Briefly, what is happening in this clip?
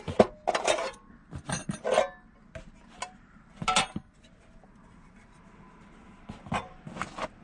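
Aluminium mess tins and camping cook kit being unpacked and handled: irregular clatters, clicks and rubbing of metal, in bunches with quieter gaps between.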